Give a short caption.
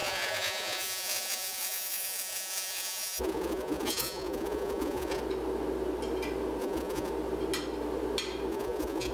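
Woodworking machinery running with a steady hum, with scattered clicks and knocks of boards and tools being handled.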